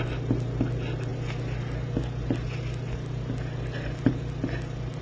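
Pen writing on paper: faint scratching strokes and light taps at an uneven pace, over a steady low electrical hum.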